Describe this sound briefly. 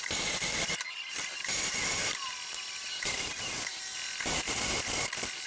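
A drill bit in a benchtop mill-drill cutting through a thick steel tube wall, with rapid, irregular clicking and crunching as the chips break off.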